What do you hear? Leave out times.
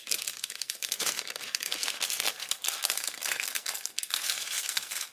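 Packaging crinkling and rustling as it is handled, in irregular bursts with short pauses.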